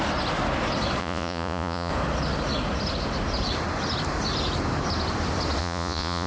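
Street ambience: a steady rush of traffic noise with small birds chirping repeatedly over it.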